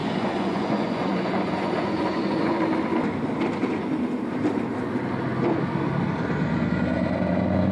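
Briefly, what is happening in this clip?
Scania R500 truck's V8 diesel engine running loudly close by.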